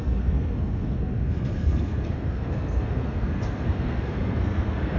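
A low, steady rumbling roar, heaviest in the bass, picked up by a phone microphone in the aftermath of a massive explosion, with a couple of faint ticks about two seconds in and again later. No single blast is heard.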